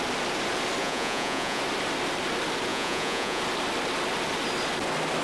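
Steady din of tea-factory machinery: the conveyor belts and leaf-crushing machines running, carrying crushed tea leaves. The noise gets a little louder about five seconds in.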